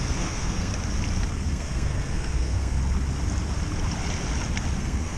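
Seashore ambience: uneven wind rumble on the microphone over the hiss of small waves washing on a pebble beach.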